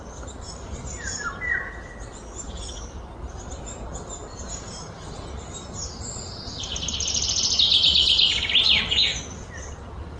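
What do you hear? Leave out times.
Birds chirping and calling.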